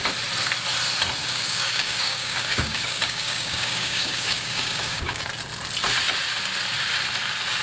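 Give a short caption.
Seafood pancake batter stirred in a glass bowl, with light scraping clicks.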